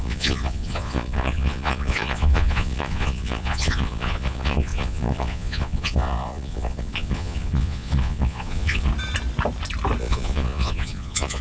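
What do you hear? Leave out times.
Close-miked chewing of spicy soupy noodles, a steady stream of wet clicks and smacks.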